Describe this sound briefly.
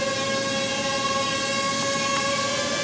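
Ryze Tello mini quadcopter hovering, its propellers giving a steady buzz.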